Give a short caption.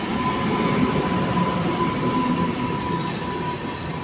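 Indian Railways electric locomotive and LHB passenger coaches passing at speed.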